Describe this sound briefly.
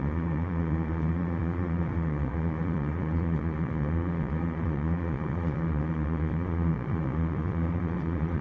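Steady cabin noise of an Airbus A320-200 in flight, heard from a window seat over the wing: an even engine and airflow noise with a low hum, unchanging throughout.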